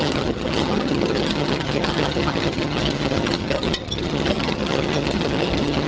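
Inside the cab of a 4x4 driving through deep mud and puddles: muddy water spraying and pattering hard against the windscreen and body over the steady drone of the engine under load, easing for a moment about three and a half seconds in.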